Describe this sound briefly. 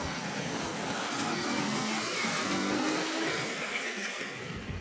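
Road traffic noise of motorcycles and cars.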